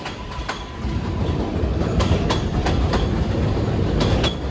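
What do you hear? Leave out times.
R188 subway train on the 7 line running with a steady hum.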